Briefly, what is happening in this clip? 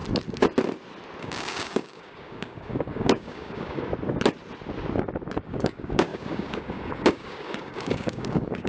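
Fireworks display.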